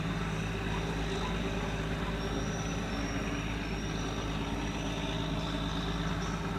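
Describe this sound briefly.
Diesel engine of a small wooden river boat running steadily at an even pitch.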